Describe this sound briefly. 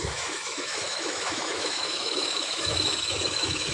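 A motorcycle engine running at low speed as a motorcycle-sidecar tricycle wades through floodwater on a submerged road.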